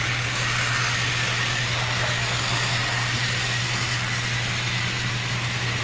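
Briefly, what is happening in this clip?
Battery-powered Trackmaster toy train running on plastic track: the steady whir and rattle of its small geared motor and wheels.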